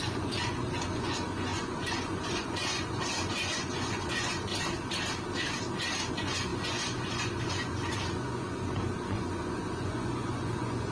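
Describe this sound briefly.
Steel pot of mussels shaken on the hob with its lid held down.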